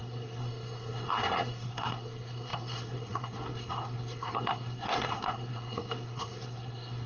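Hard plastic tiers of a Nina Ottosson Dog Tornado puzzle toy clicking and knocking as a dog noses and pushes them around to get at treats: irregular clicks and clatters, a cluster about a second in and the loudest knocks around four and a half seconds in.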